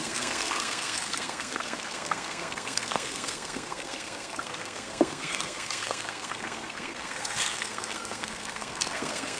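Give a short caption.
Chicken deep-frying in hot oil in a cast-iron cauldron (gamasot): a steady, dense crackling sizzle, with a few sharper clicks.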